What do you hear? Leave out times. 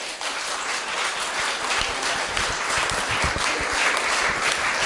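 Audience applauding.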